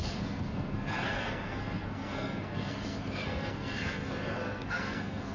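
A man breathing hard in quick gasps, about one breath a second, winded from a dumbbell workout. A single sharp knock near the end.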